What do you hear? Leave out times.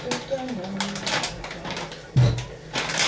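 Kitchen utensils and dishes clattering at the sink while a knife is washed.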